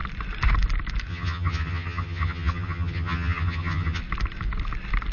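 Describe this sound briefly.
Mountain bike ridden over a snowy, rutted forest trail, heard from a camera on the bike: a steady rumble of the tyres on snow and frozen ground with constant rattling and clicking of the bike, and a few sharper thumps over bumps.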